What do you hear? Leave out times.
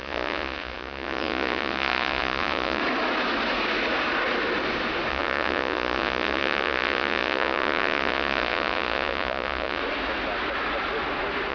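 Airbus A330 twin-jet landing: engine noise on short final building through touchdown, with a thin high whine.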